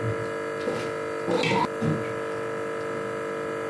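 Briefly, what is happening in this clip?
Steady electrical hum in a small kitchen.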